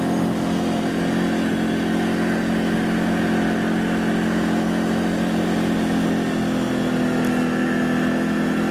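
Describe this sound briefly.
Can-Am 800R ATV on a track kit, its Rotax V-twin engine running continuously under way, with gentle rises and falls in pitch as the throttle varies.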